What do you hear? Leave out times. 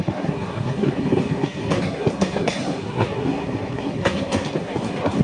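Train wheels rolling over rail joints and yard switches, heard from aboard.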